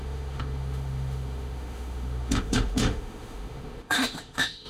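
Stainless steel pot lid handled over a stock pot on a gas stove: a few knocks, then several metallic clinks that ring briefly as the lid goes down on the pot, near the end. Before that, a low steady hum that stops about two and a half seconds in.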